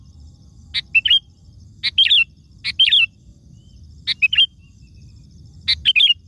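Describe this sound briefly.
Sooty-headed bulbul singing.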